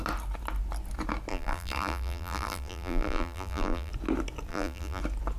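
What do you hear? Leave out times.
Close-up biting and chewing of a dry clay chunk coated in a creamy paste. Sharp crunches and snaps come over softer, continuous chewing.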